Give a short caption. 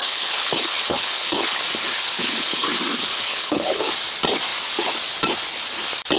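Minced red chili and garlic sizzling in hot oil in a steel wok.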